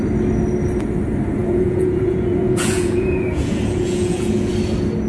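Steady low rumble and hum of a passenger train standing at the platform, with a short burst of hiss about three seconds in.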